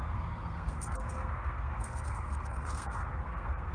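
Handling noise from fingers holding and turning a freshly dug coin: faint rustles and a few small clicks over a steady low rumble.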